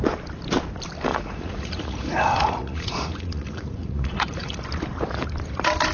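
Scattered light clicks and knocks from a person shifting about on a rocky gravel shore, over a steady low rumble. A louder cluster of knocks comes about six seconds in.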